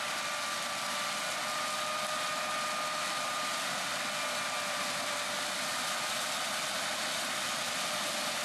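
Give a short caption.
Claas Lexion 8700 combine harvesting grain maize and unloading into a tractor-drawn trailer alongside.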